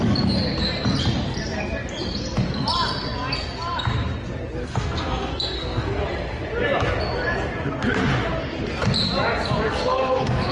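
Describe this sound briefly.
Basketball game sounds in a large gymnasium: the ball bouncing on the hardwood court amid indistinct players' and spectators' voices. A few sharper knocks stand out.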